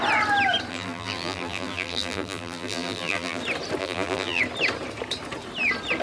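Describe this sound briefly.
A flock of ducklings peeping constantly, many short high peeps that fall in pitch.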